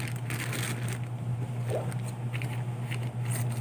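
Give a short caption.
Plastic courier pouch crinkling and rustling as it is handled and cut open with scissors, in a series of irregular crackles.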